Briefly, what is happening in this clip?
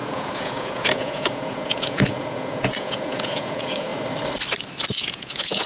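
Leather being pressed and handled.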